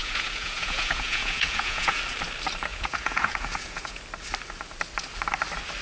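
Mountain bike rolling over packed snow: irregular crunching and crackling from the tyres on the snow, with sharp clicks and rattles from the bike, loudest about a third of a second into the fourth second.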